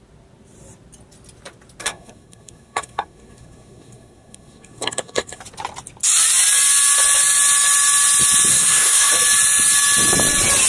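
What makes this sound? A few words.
angle grinder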